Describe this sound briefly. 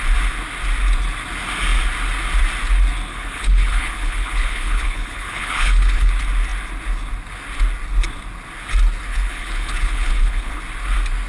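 Mountain bike rolling down a dirt and gravel trail: a steady hiss of tyres on loose ground, with occasional knocks and rattles over bumps. Wind buffets the camera microphone in a fluctuating low rumble.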